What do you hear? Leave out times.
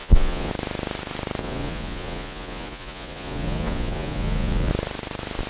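Steady hiss and static with about eight sharp, loud clicks and pops scattered through it, and two brief drop-outs to silence. This is surface noise with no recorded sound, typical of a mute archive film transfer.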